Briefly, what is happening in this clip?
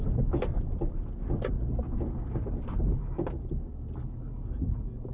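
Vehicle moving slowly over a rough, muddy dirt track, heard from inside the cab.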